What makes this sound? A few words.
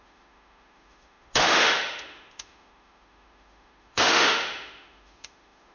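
revolver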